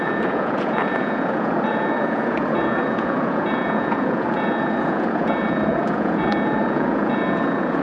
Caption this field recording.
A train passes through a rail crossing on its return from Hel.